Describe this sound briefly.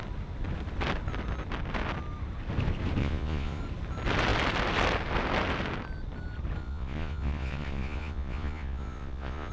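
Wind rushing over the microphone of a hang glider in flight, swelling in gusts several times, with a variometer sounding short repeated beeps whose pitch drifts up and down, the climb tone that signals rising air.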